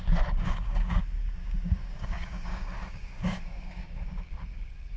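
Wind buffeting an action camera's microphone, a steady low rumble, with a few brief bumps as the camera is moved.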